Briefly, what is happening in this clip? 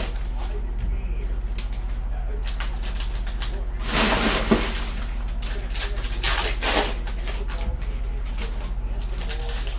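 Trading-card packs and their packaging being torn open and handled: several short rustling, tearing bursts.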